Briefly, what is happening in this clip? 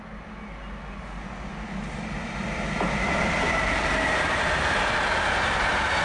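Electric freight train of container and swap-body wagons approaching, growing steadily louder from faint.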